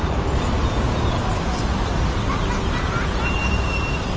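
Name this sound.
wind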